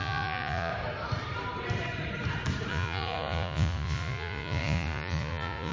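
A basketball bouncing and feet running on a gym's hardwood floor during a children's game, irregular thumps and knocks, with children's voices calling across the hall.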